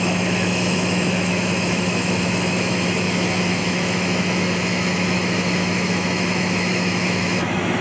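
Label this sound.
fire engine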